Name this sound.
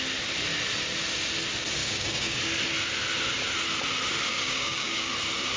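sizzling meat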